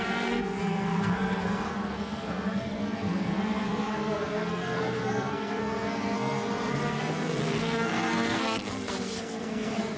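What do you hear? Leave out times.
Several dirt-track race car engines running and revving as the cars circle the oval, their pitch rising and falling lap by lap.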